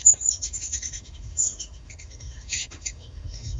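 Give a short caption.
Small birds chirping and twittering in short, scattered calls, with occasional low thumps.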